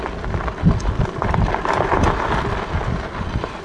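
Wind rumbling on the microphone, with the crackle and bumps of bicycle tyres rolling slowly over gravel and dry grass.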